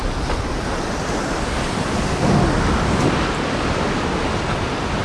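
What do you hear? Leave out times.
Sea surf washing against a rocky shore, with wind buffeting the microphone.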